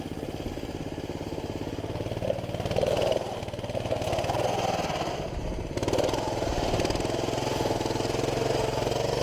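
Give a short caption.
Baja CT200U mini bike's single-cylinder four-stroke engine running under throttle as the bike rides through mud and water.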